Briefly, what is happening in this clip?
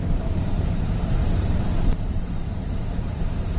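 Steady low rumble inside a moving Metrolink commuter train: wheels running on the rails at speed.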